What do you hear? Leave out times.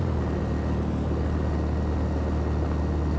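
Motorcycle engine running steadily at road speed, with wind rushing over the handlebar-mounted microphone.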